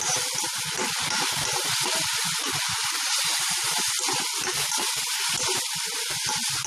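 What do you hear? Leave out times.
Chopped onion and tomato masala sizzling in hot oil in a kadhai, a steady frying hiss. A spoon stirs it, scraping and clicking against the pan.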